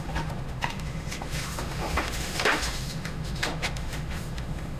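A large hardcover picture book being handled and its pages turned: a few short paper rustles and soft taps, the loudest a little past the middle, over a low steady hum.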